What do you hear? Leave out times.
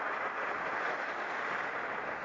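Steady rushing noise of skis running downhill over firm groomed corduroy snow, mixed with wind on a helmet-mounted camera's microphone.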